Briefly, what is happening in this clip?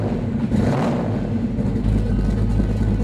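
1971 Plymouth HEMI Cuda's 426 Hemi V8 with dual four-barrel carburettors and dual exhaust catching and settling into a deep idle.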